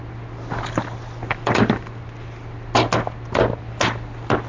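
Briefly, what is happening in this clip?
Quad roller skates on a concrete driveway.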